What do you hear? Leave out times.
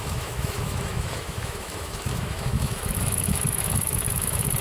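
Wind buffeting the microphone of a camera on a moving bicycle, with tyre noise from riding on an asphalt path.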